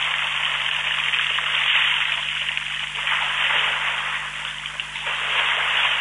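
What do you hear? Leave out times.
African elephant bulls wading and drinking in a waterhole: water sloshing, pouring and splashing in uneven swells. A faint steady low hum runs underneath.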